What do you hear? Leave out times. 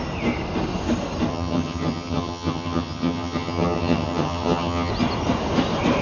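Steam locomotive approaching on the loop line as it runs round its train.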